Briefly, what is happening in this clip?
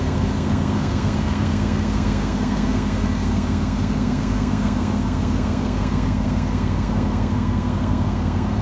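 Abra passenger boat's engine running steadily as the boat cruises, a constant low drone with a few faint steady higher tones over it.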